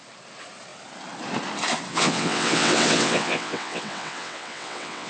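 Two people skidding down a wet plastic slip-and-slide sheet and splashing into the water pool at the bottom: a rushing splash that builds about one and a half seconds in, is loudest around the middle, then fades.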